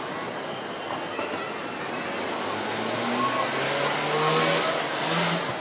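Murmur of a crowd of outdoor fireworks spectators, with no bursts going off. From about halfway through, an engine note rises in pitch and is loudest near the end.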